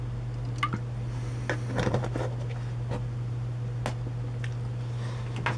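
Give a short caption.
Scattered light clicks and knocks from handling a plastic drinking-yogurt bottle after pouring.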